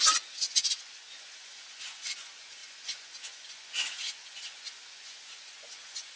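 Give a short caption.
Metal tongs clinking on a wire grill net while turning rice cakes.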